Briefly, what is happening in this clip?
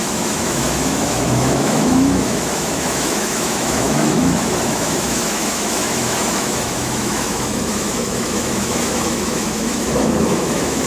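Sea-Doo RXP 260 personal watercraft's supercharged Rotax 1503 three-cylinder engine idling steadily at about 1,900 rpm in a test tank, with water churning. It is a test run after servicing, with the engine monitored on a diagnostic computer.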